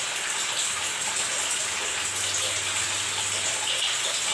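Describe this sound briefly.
Tap water running steadily, a continuous gushing splash.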